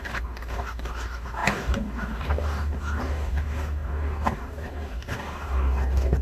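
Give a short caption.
Soft rustling and scraping of a pleated 3-ply disposable face mask being handled and fitted over the face with gloved hands.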